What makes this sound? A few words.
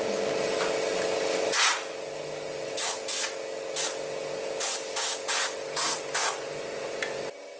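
compressed air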